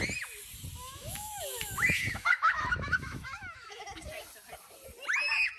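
Young children shouting and shrieking as they play, with several high squeals.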